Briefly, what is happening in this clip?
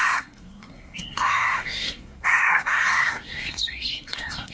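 A flock of house crows cawing over and over, their harsh calls overlapping as they squabble over food.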